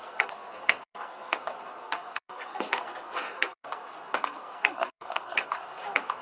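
Ping-pong ball clicking on the table and paddle in a fast rally, about three sharp clicks a second over a steady hiss. The sound is broken by brief silent gaps every second or so.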